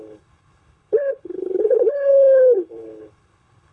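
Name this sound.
dove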